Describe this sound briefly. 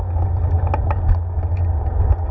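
A bicycle rolling over pavement: steady, loud, low road-and-tyre rumble carried through the handlebar into the mounted camera, with small knocks from bumps in the surface.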